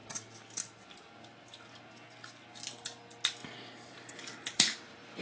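Kitchen shears snipping through king crab leg shell: about half a dozen sharp snips and cracks at irregular intervals.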